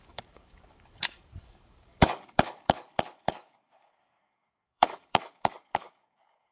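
Semi-automatic handgun fired in two quick strings: five shots about three a second, then a short pause, then four more.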